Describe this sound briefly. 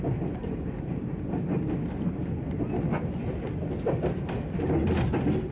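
Express passenger train running steadily on its rails, heard from inside the carriage: a continuous rumble of wheels and bogies with scattered clicks and knocks from the track.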